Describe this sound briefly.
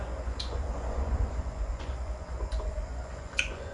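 A man sipping beer from a glass and swallowing.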